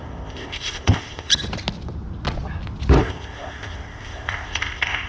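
Basketball bouncing on an outdoor hard court: a few separate bounces, a heavier thump about three seconds in, then a run of quicker, lighter taps near the end.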